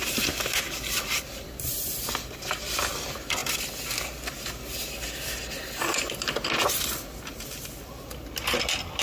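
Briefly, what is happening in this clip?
Soft, scattered rustles and light taps of paper banknotes and paper sheets being handled on a wooden desk.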